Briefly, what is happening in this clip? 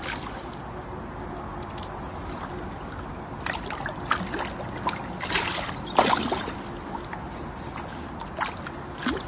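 Water splashing in irregular bursts as a hooked brown trout struggles at the surface in the shallows at the bank and is taken in hand.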